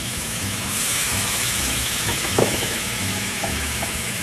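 Butter, bacon fat and spices sizzling in a hot stainless skillet as Worcestershire sauce is poured in. The hiss gets louder about a second in and then slowly eases, with a wooden spoon stirring the pan near the end.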